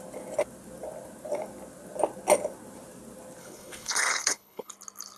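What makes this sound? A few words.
glass jar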